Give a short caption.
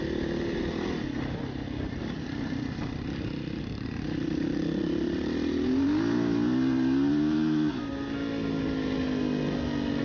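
Dirt bike engine running while riding, its pitch shifting up and down with throttle and gear changes.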